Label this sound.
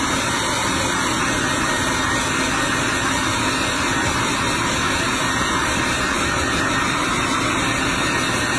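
hair dryer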